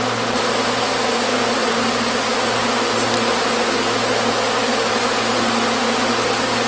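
Thousands of honeybees buzzing in flight close around the hive's honey supers: a steady, unbroken drone.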